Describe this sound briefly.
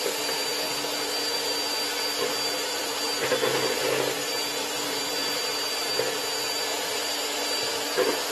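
Electric hand mixer running loud and steady, its twin beaters whipping eggs in a bowl to thicken them, with a constant high whine and now and then a faint knock.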